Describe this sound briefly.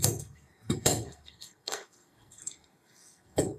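About eight separate taps and knocks at uneven gaps from scissors and tailoring tools being handled on a cutting table during fabric cutting.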